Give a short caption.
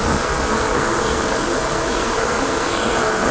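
A car driving past.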